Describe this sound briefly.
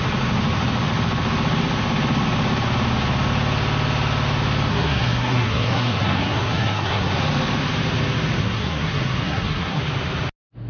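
Single-cylinder diesel engine of a 1.5-ton forklift running, its speed rising and falling as the mast is lowered.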